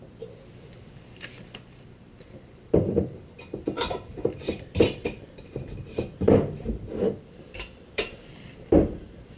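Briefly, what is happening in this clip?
Glass mason jars clinking and knocking against a wooden board stand as the full collection jar under a pot still's spout is swapped for an empty one.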